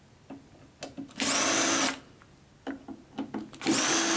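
Cordless drill-driver running in two short bursts of steady whirring as it backs screws out of a mixing console's casing, the first about one and a half seconds in and the second near the end. Small clicks and knocks of handling come in between.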